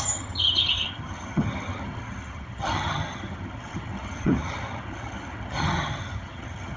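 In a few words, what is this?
kettlebell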